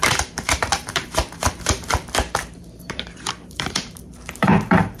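Tarot cards being shuffled by hand: a quick run of crisp card clicks and flicks for about two and a half seconds, then slower, scattered ones, with one louder card snap near the end.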